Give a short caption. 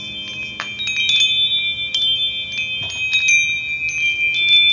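Chimes ringing.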